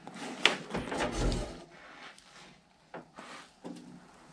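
An old wooden wardrobe door being pulled open, with a sharp click a little under a second in, then louder wooden handling noise over the next half second, and a few faint ticks later.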